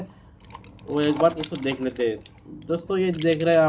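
A man speaking, with light clicks and rustling from a cardboard medicine box and a foil blister strip being handled, heard most plainly in a short pause about half a second in.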